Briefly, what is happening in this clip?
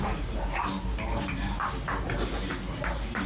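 A handful of light, scattered taps and knocks, as of a toddler handling toy blocks on the floor.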